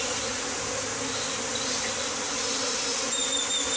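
A swarm of honeybees buzzing in a steady hum around a hive opened for inspection. A brief high squeak comes about three seconds in.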